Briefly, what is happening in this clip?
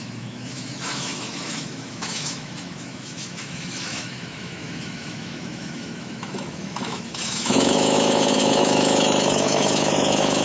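Small two-stroke chainsaw engine, freshly rebuilt after seizing with a broken piston, being test-started. There are a few short noises of starting attempts.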